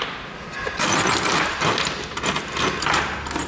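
Loose steel bolts, screws and washers clinking and rattling as hands rake through a pile of them on a wooden bench. One sharp clink at the start, then continuous jangling from about half a second in.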